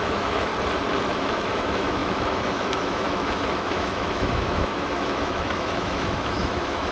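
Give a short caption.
Steady rushing wind on the microphone mixed with the rolling hum of bicycle tyres on a paved path, with a few faint clicks.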